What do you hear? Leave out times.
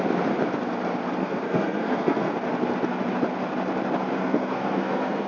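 Steady wind and road noise from a Honda ST1100 motorcycle cruising at freeway speed, with its V4 engine running evenly underneath.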